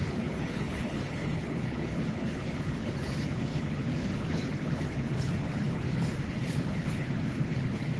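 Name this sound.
freight train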